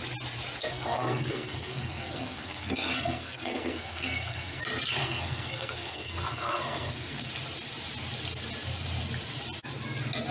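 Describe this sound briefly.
Masala vadas deep-frying in hot oil with a steady sizzle.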